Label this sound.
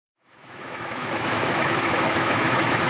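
stream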